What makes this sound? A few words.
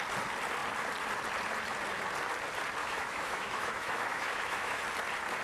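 applause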